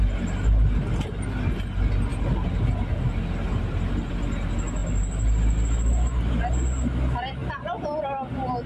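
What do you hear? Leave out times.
Truck engine running, heard from inside the cab as a steady low rumble while the truck crawls along a rough dirt track.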